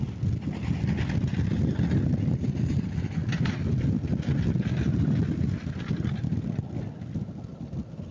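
Strong wind buffeting the microphone: a loud, gusty low rumble that eases off over the last few seconds.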